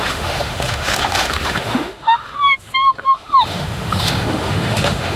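Wind on the microphone and water moving along a sailboat's hull. About one and a half seconds in, the noise drops away for a second and a half, and four short high chirps are heard.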